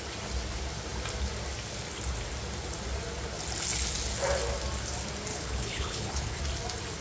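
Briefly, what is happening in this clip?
Stuffed puris deep-frying in hot oil in a wok: a steady, soft sizzle.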